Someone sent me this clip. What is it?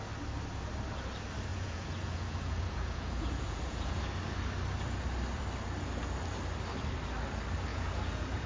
Soundscapes > Urban
City sounds of Tolmin (Slovenia) Sunday 8am by Church bell
It was recorded by IPhone 15 in city Tolmin (Slovenia), on sunday morning at 8am in midsummer.
Bell, church, City, morning, People, Slovenia, Street, talks, Tolmin